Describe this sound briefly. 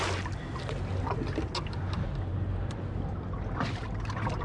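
Handling noise aboard a small fishing boat over a low steady hum.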